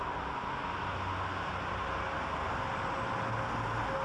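Steady hum and hiss of subway station noise, with a faint steady tone coming in about halfway through.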